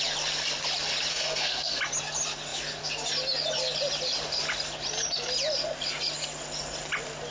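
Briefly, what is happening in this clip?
Many birds calling at once: a dense chatter of high chirps and twitters, with a short lower call that rises in pitch repeated throughout.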